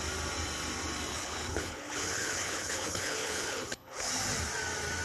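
Cordless drill driving a 3-inch screw into a wooden 1x2 frame, its motor running steadily. It stops briefly about three and a half seconds in, then runs again.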